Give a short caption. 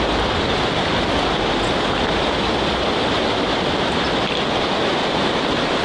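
Steady rushing of a mountain river, an even wash of water noise with no changes.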